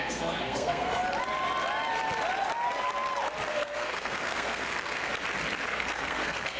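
Crowd applauding and cheering, with several rising-and-falling whoops overlapping about one and a half to three and a half seconds in, then dense, steady clapping.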